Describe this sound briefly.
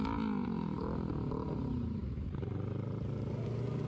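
Motorcycle engine heard from the rider's seat, pulling through the gears: its pitch climbs and drops again several times as it shifts. A steady rush of wind noise runs underneath.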